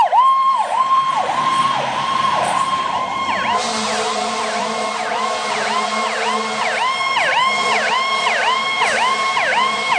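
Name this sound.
siren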